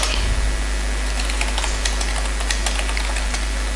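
Typing on a computer keyboard: a run of faint, quick, irregular keystrokes.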